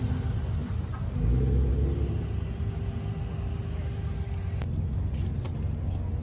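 Car engine running with a low, steady rumble. It grows louder about one and a half seconds in and changes abruptly about four and a half seconds in.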